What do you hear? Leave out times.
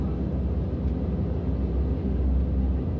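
Steady drone of a Dash 8 Q400's Pratt & Whitney PW150A turboprop engines and propellers, heard from inside the cabin as the aircraft taxis.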